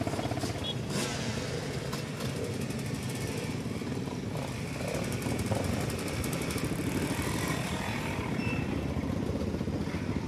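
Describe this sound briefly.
A procession of dual-sport and dirt motorcycles riding slowly past one after another, their engines running together in a steady mass, with a few sharp blips along the way.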